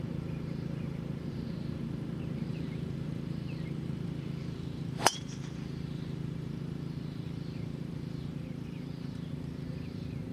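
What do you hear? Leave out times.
A golf driver striking a ball.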